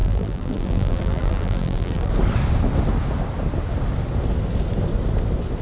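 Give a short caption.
Loud wind buffeting the camera microphone in the airflow of a tandem paraglider in flight, a steady rush whose level rises and falls unevenly.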